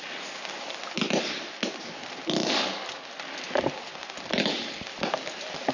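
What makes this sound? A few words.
firework battery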